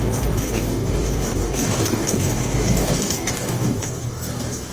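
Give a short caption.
SsangYong Korando's engine running under load, heard from inside the cabin as a low rumble, with scattered clicks and knocks from the body and fittings as it drives over sand dunes.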